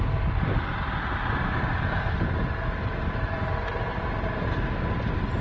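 A boat's engine running steadily: a low rumble with a constant hum of several tones over it.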